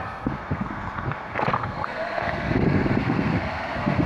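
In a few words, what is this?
RC plane motor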